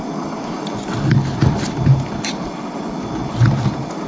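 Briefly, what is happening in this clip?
Knife slicing cooked steak on a plastic cutting board: scattered clicks and dull knocks as the blade and fork meet the board, over a steady background noise.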